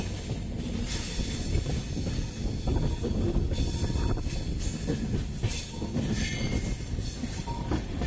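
Express train coaches running along the track, heard from an open coach doorway: a steady rumble and clatter of wheels on rails with rushing air, and a few brief high wheel squeals in the second half.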